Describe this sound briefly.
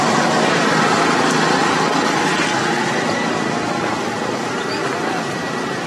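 Steady outdoor background rumble and hiss.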